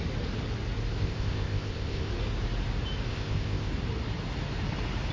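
Steady low engine rumble, even in level throughout, with a hiss above it.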